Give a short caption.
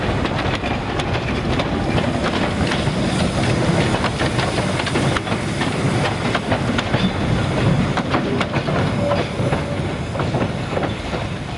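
A narrow-gauge steam train.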